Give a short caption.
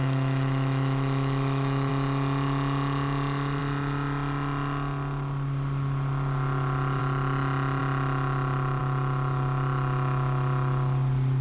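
Porsche 944's four-cylinder engine running steadily at mid revs, its pitch sinking slowly as the revs ease off.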